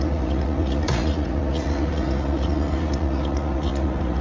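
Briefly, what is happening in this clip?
Baby monkey sucking milk through a sippy-cup straw.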